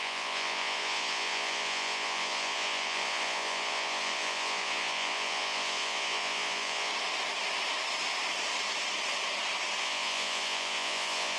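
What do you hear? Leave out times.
Jet airliner engines running steadily: a constant rush of noise with faint high whining tones, with no change in level.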